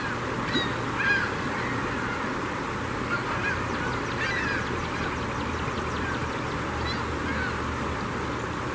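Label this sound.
gull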